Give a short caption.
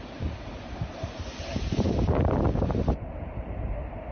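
Wind buffeting a phone microphone over rough surf breaking against rocks.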